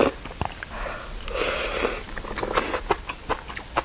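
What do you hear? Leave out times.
Close-miked eating: glass noodles slurped from spicy malatang broth and chewed, with repeated wet slurps, mouth clicks and smacking.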